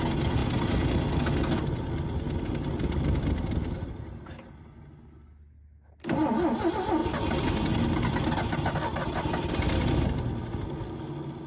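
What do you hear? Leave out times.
1980 Ford 300 inline-six, parked for 25 years, firing and running on carb cleaner sprayed into the carburetor with no fuel supply hooked up.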